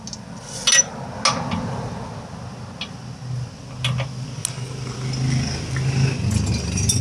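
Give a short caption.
Hand tools and metal parts clinking and tapping during suspension and steering repair work: a dozen or so sharp, irregular metallic clicks over a low background hum.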